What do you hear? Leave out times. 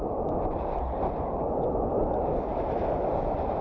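Wind rushing over an action camera's microphone in paraglider flight: a loud, steady rumble.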